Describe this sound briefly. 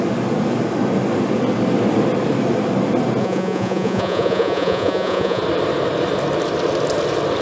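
Red-hot steel blade, coated in furnace cement, quenched in a tank.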